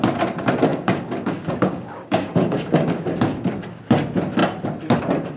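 A free-standing punching bag being punched hard and fast, a rapid, irregular string of dull thuds about three a second, with short pauses twice.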